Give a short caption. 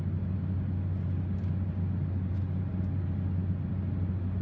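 Steady drone of a jet airliner in flight, heard inside the cabin: a deep engine and airflow rumble with a faint steady whine over it.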